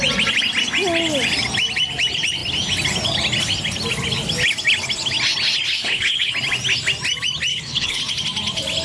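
A bird-luring (pikat) recording of many small birds calling at once: a dense, unbroken chatter of rapid high chirps, with a few lower bending whistles about a second or two in.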